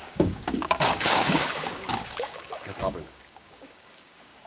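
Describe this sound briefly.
Water splashing and sloshing against a boat's side as a large spot-tail bass, held on a lip grip, thrashes at the surface, with scattered knocks.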